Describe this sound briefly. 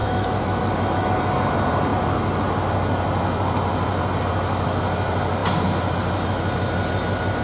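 KiwiRail DFB-class diesel-electric locomotive hauling a work train as it approaches.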